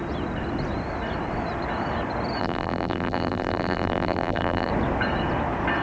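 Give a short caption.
Approaching BNSF diesel freight train, a low steady rumble that slowly grows louder.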